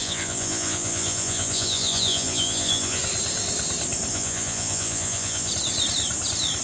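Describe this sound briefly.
Steady high-pitched chorus of crickets in the paddy fields.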